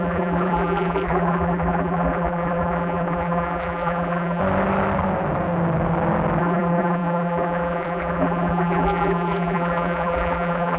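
Nissan R90CK's 3.5-litre twin-turbo V8 race engine heard from the cockpit, running hard with its wastegates stuck shut. Its pitch rises and drops in steps as the car takes a run of corners.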